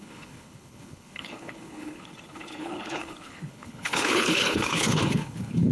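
Mountain bike riding over dirt whoops: tyres on dirt, faint at first and growing as the bike comes close, loudest as it passes by about four seconds in, followed by a low rumble near the end.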